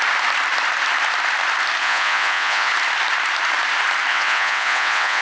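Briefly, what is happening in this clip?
A large audience applauding steadily in a big, reverberant hall, many hands clapping together.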